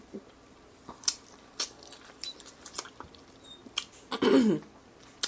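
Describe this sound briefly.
Close-up eating of sauce-coated corn on the cob: sharp crunches and pops as kernels are bitten off the cob, with wet chewing and smacking throughout.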